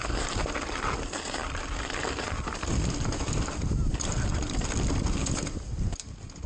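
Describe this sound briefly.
Mountain bike riding fast down rough forest singletrack: wind rushing over the microphone, tyres running on dirt and snow, and the chain and frame rattling and knocking over bumps.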